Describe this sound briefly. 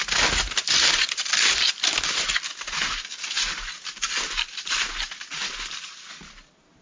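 Snowshoe footsteps crunching on snow, a quick run of steps that grows fainter as the walker moves away.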